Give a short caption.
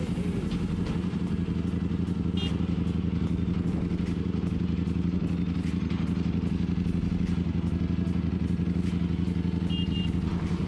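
Motorcycle engine running steadily under way.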